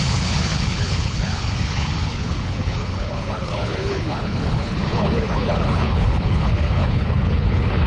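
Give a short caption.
Boeing C-17 Globemaster III's four turbofan engines at takeoff thrust during a short-field takeoff roll.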